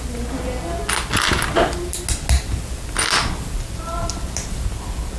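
Small plastic Lego pieces clicking as they are pressed onto a plate by hand: a string of short, sharp clicks, most of them bunched between a half and two and a half seconds in, with a few more later.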